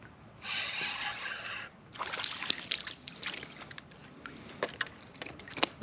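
Water sloshing and splashing around a plastic kayak, with a steady hiss for about a second near the start. Then a run of small knocks and taps as the rod and line are handled, with two heavier knocks near the end.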